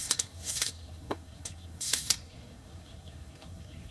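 A few short swishes and rattles of swords and armour as armed soldiers move and shift position, with faint birdsong chirping behind.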